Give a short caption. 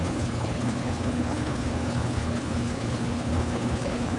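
Motorboat engine running at a steady cruising speed, a constant drone. It is mixed with the rush of churning wake water and wind.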